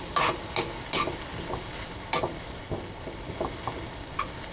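Metal spoon stirring and scraping sautéed mushrooms, onions, chicken and pineapple in a frying pan, with sharp clicks of the spoon against the pan, the loudest in the first second and a half, over a light sizzle of the food frying.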